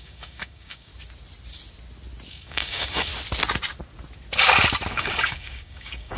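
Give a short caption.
Rustling and brushing as a nylon net is handled in dry grass.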